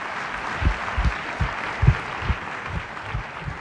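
Large audience applauding, the clapping easing slightly toward the end, with a steady run of low thumps, a little over two a second, beneath it.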